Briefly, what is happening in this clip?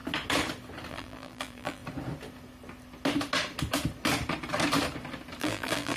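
Plastic snap clips of a laptop screen bezel clicking and popping free as the bezel is pried off the lid by hand.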